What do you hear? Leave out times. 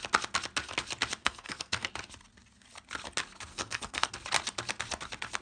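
A Royo Tarot deck being shuffled by hand.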